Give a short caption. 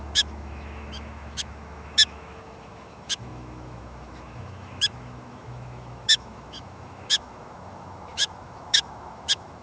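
Prairie dog alarm barks.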